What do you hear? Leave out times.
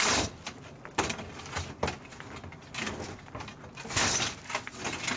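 Aluminium frame tubes of a collapsible counter sliding and knocking against each other, a string of short scrapes and clanks.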